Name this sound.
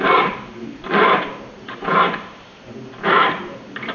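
saw file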